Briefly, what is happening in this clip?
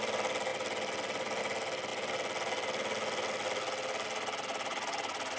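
Milling machine's end mill cutting a slot into a metal block.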